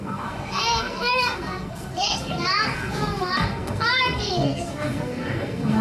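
Young children's voices, with about half a dozen short, high-pitched calls between about a half and four seconds in, over a low background murmur.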